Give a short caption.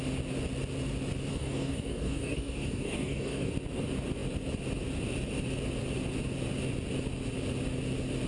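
Yamaha motorcycle engine running steadily at road speed under heavy wind and road noise.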